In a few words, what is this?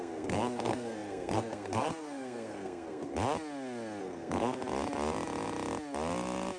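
chainsaw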